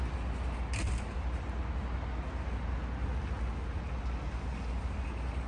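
Outdoor ambience: a steady low rumble, with a single short, sharp clack about a second in.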